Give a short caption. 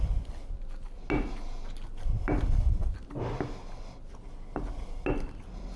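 A wooden pestle pounding and working a thick mash of potato, salt cod, garlic and olive oil in a stone mortar. Soft dull thuds come through the mash.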